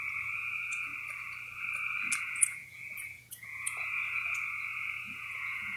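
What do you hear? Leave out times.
Frogs trilling in a steady night chorus, long calls with brief pauses between them, and faint scattered clicks as a raccoon chews crunchy food.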